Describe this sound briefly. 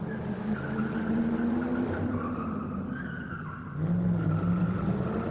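A car engine running, with tyres squealing over it.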